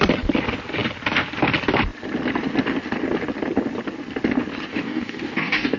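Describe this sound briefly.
Horses galloping on dirt.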